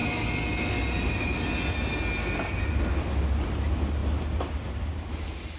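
ICE 3 high-speed electric train running into the station. A high-pitched whine and squeal over a low rumble fades out about halfway, with two faint clicks, and the whole sound dies away.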